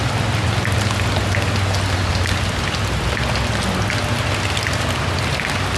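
Flooded river rushing steadily, a constant hiss like heavy rain over a low rumble, with faint short high ticks now and then.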